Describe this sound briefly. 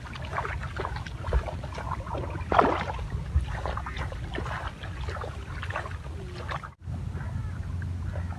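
Rustling with many small crackles as weeds and rice plants are pulled up by hand from a paddy field, over a low rumble.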